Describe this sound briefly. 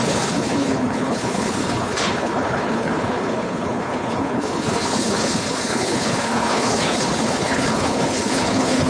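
Steady machine hiss and hum from a micro laser welding station at work, with a thin steady tone through it; the high part of the hiss thins out briefly several times.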